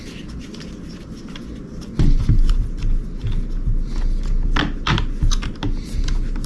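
Orange plastic parts of a drone-controller tablet mount being handled and taken apart: a sharp click a little under two and a half seconds in, then a run of small clicks and taps.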